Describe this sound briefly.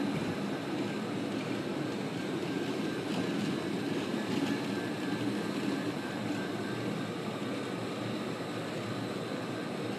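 HTC 950 RX concrete floor grinder running steadily.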